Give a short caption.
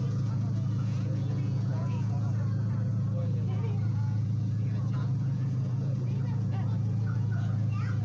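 Miniature park train's engine idling with a steady low drone, while passengers chatter faintly in the background.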